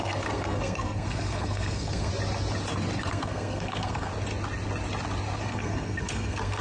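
Candy counting machine running with a steady low hum, with irregular clicks and knocks as counted gummy candies drop into plastic cups and the cups are set down and swapped on its steel tray.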